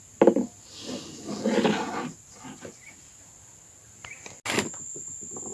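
Dry carnaúba palm stalk being handled on a wooden tabletop: a sharp knock about half a second in, a scraping rustle around two seconds in, and a few lighter taps near the end.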